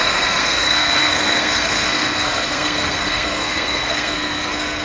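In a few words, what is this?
roller coaster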